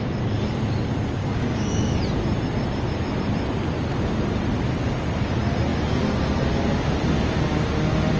Traffic Sound, Next to the road, Farm equipment sound
Zoom H2n MS +XY